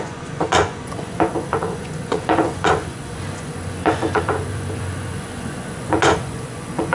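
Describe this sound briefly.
Wooden spatula stirring thick curry in a metal pan, knocking and scraping against the pan's sides and base in quick irregular runs of clacks.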